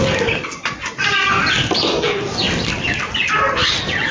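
Birds chirping and clucking in many short, repeated calls.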